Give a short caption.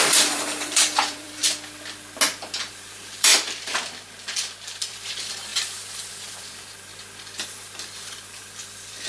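Bell & Howell 8D 655 16mm film projector switched off.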